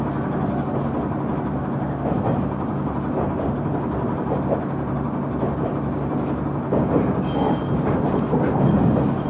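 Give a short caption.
Cabin sound of a JR KiHa 100 diesel railcar under way: the diesel engine runs steadily under the rumble of the wheels on the rails.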